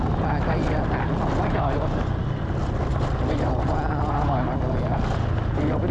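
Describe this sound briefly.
Honda scooter's small engine running steadily while it is ridden along a dirt track: an even, unbroken low drone.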